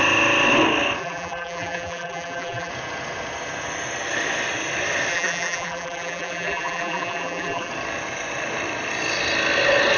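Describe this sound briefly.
A gouge cutting a spinning maple spindle on a wood lathe: a steady scraping hiss with a faint ringing tone.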